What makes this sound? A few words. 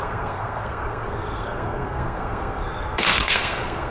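rifle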